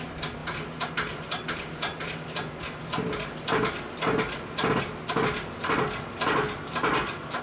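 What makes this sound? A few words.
shop press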